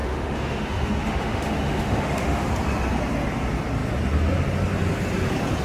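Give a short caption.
Town-street traffic.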